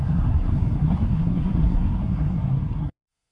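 Ducati Multistrada V4S's V4 engine running while the motorcycle is ridden, a steady low rumble heard from the rider's camera, which cuts off suddenly near the end.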